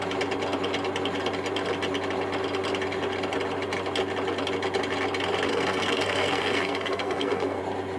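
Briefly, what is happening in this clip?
Benchtop drill press running steadily while a brad point bit drills a hole through a wooden block; the cutting noise rises in several stretches as the bit is fed into the wood.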